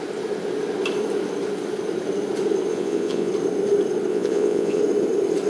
from/behind window, Mladinska, Maribor, Slovenia - soft rain, cafetiera
3 March 2014